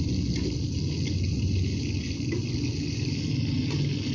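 Hot dogs frying in a pan: a steady sizzling hiss over a low rumble, with a few faint clicks.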